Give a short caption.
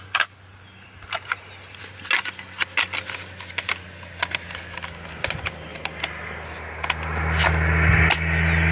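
Scattered sharp plastic clicks and small rattles of AA batteries being handled and snapped into an RC transmitter's battery compartment.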